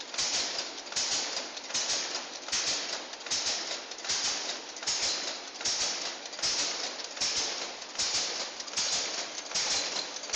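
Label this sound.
packaging machine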